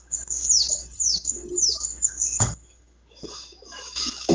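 A quick run of about five high chirps, each falling in pitch, followed a little after halfway by a single sharp click.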